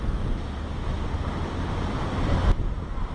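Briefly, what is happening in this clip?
Wind noise on the camera microphone: a steady low rumble and rush.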